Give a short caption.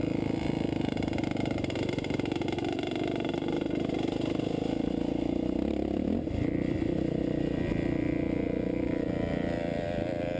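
Dirt bike engine running loud and steady, heard from a camera mounted on the bike, with gravel scraping and clattering under the tyres.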